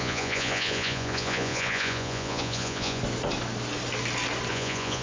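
Forks clicking and scraping lightly against a plate of pasta as it is eaten: a few scattered soft clicks over a steady low hum.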